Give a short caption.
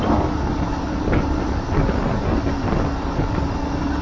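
Steady wind noise rushing over the camera microphone of a Royal Enfield Shotgun 650 under way, over the drone of its 648 cc parallel-twin engine pulling in top gear up a long hill.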